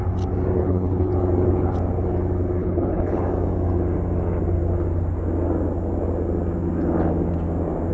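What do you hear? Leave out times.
A steady engine drone with slowly drifting pitch, the loudest thing throughout. Over it, a few light clicks and scrapes of a utility knife cutting into a graft's wood.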